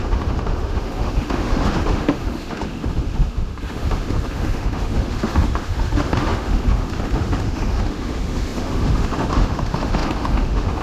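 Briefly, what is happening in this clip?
Wind rumbling on an action camera's microphone over the constant clatter of an enduro mountain bike rolling fast downhill on a trail: tyres on the ground and the bike rattling, steady throughout.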